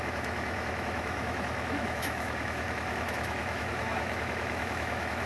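Yanmar combine harvester running steadily at constant speed, its diesel engine and threshing machinery working as grain is bagged.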